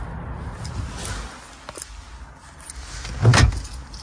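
A single short thump inside a car's cabin about three and a half seconds in, over a low steady vehicle rumble.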